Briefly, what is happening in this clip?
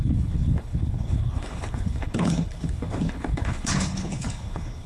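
Scattered knocks and clicks of hands working with tools and parts, over a steady low rumble.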